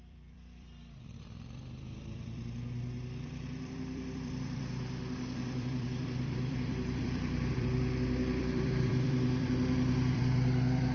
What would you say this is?
Sound effects > Other mechanisms, engines, machines
MACHGrdn-Samsung Galaxy Smartphone, CU Lawnmower, Commercial, Slow Pass By Nicholas Judy TDC
A Scag V-Ride III Fuel Injected lawnmower passing by.
Phone-recording, slow, commercial, lawnmower, pass-by